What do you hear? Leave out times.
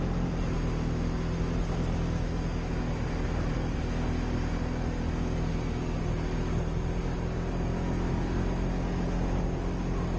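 Polaris Sportsman ATV engine running under way.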